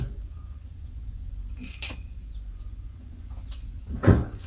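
A few faint clicks while a person lowers slowly from a pull-up bar, then a louder thump about four seconds in as a foot comes back down onto the metal folding chair. A low steady hum runs underneath.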